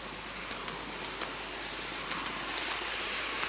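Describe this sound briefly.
TOMIX N-gauge model train (Kintetsu 80000 series Hinotori) running on curved track: a steady hissing whir from the wheels and motor, with many sharp irregular clicks as the wheels run over the rail.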